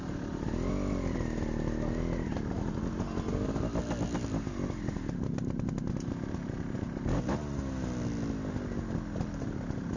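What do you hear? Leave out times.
Trials motorcycle engine revving at close range, the throttle worked on and off so the pitch keeps rising and falling.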